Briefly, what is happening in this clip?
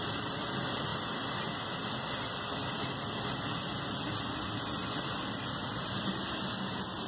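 Steady loud rush of an air-cooled chiller plant running, with a pressure-washer jet spraying water onto the condenser coil.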